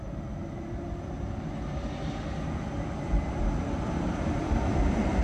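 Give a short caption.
Oslo SL18 (CAF Urbos) articulated low-floor tram passing on street track.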